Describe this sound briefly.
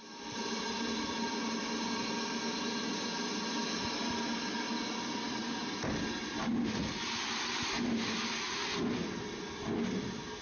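BR Standard Class 4MT steam locomotive standing with a steady hiss and hum.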